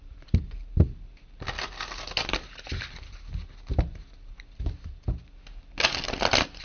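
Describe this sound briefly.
A deck of cards being shuffled and handled on a table: scattered taps and knocks.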